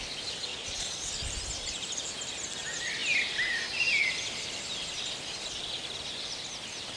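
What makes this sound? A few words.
birds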